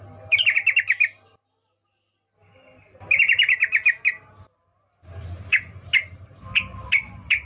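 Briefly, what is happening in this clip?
Female trucukan (yellow-vented bulbul) giving its breeding call to draw males.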